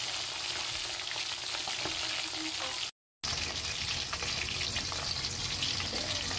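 Whole roundscad fish frying in hot oil in a pan: a steady crackling sizzle, broken by a brief silent gap about halfway through.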